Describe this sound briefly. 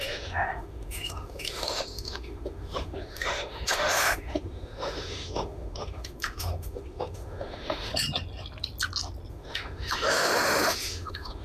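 Close-up eating sounds: people chewing spicy noodles and crunching iceberg lettuce leaves, in many short irregular bursts.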